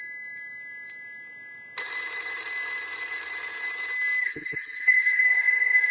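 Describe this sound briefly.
The twin brass gongs of a monophone rotary-dial telephone's bell, rung by a test analyzer's ring signal.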